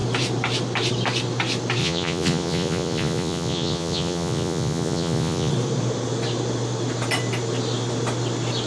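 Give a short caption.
Steady low hum under a constant high hiss.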